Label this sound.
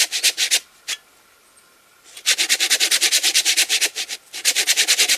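hand saw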